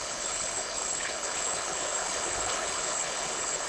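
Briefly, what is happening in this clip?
Rainforest ambience: a steady, high-pitched insect drone over a soft background hiss, with scattered short clicks.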